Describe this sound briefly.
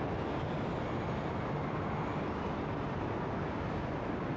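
Jet airliner engines giving a steady rush of noise.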